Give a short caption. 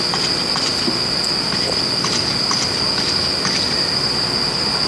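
Crickets trilling in one steady high-pitched drone, with a few faint small clicks.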